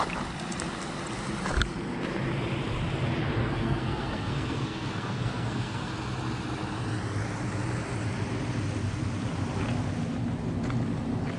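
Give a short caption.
Suzuki DR650's single-cylinder engine running at low revs as the dual-sport motorcycle rides along a dirt track, its pitch drifting up and down, with wind rushing over the microphone.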